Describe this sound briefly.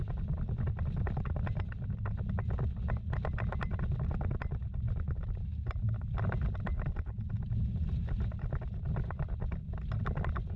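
Vehicle driving fast on a rough dirt road, heard from inside the cabin: a steady low rumble from the engine and tyres, with frequent rattles and knocks from bumps and gravel.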